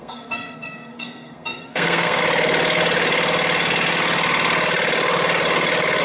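A few light clicks, then about two seconds in a scroll saw switches on and runs steadily, its blade cutting an inner window out of a 1.5-inch pine 2x4.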